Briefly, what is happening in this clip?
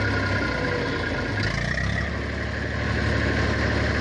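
Farm tractor's diesel engine running with a tipping trailer's bed raised, its note rising and dipping.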